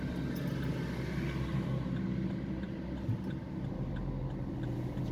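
Steady engine and road hum of a car, heard from inside its cabin.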